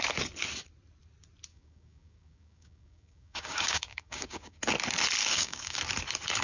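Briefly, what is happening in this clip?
Crinkly plastic toy-packaging pouches being handled and torn open.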